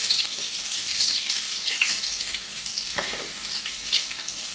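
Meat cutlets frying in hot oil in a pan, a steady sizzle with constant small crackles and spatters, and a brief knock about three seconds in.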